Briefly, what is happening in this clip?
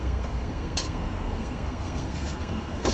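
Bristle brush working oil paint on a stretched canvas.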